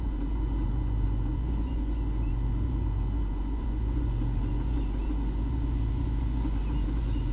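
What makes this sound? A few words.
hum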